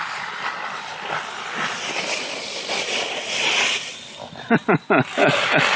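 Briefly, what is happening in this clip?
Dry autumn leaves rustling and crunching as a Chihuahua puppy plays in a leaf pile.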